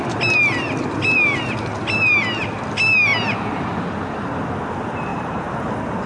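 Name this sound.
hawk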